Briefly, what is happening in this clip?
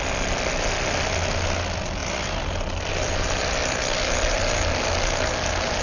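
Bubba Blade electric fillet knife running, its motor driving the reciprocating blades as they saw along the backbone of a crappie.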